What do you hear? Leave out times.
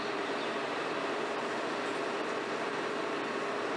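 High-reach demolition excavator running steadily, its engine and hydraulics giving a constant drone with a steady whine.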